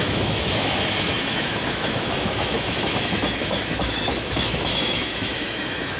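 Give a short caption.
A freight train's tank cars and covered hoppers roll past close by with a steady wheel rumble, sharp clacks over the rail joints and a faint high wheel squeal at times.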